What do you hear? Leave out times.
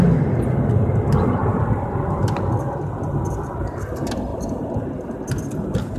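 Mercedes-Benz C280 heard from inside the cabin while driving, with engine and road noise.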